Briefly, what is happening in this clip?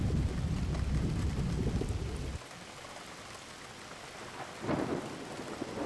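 Thunderstorm.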